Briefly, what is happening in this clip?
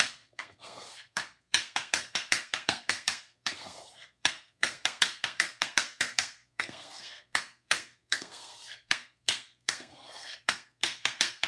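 Metal taps on tap shoes striking a hard tile floor in a fast, rhythmic tap-dance routine.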